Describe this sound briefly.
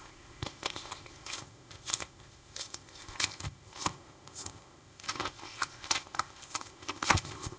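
Foam adhesive dimensionals being peeled from their sheet and pressed onto card, with paper and cardstock handled on a craft mat.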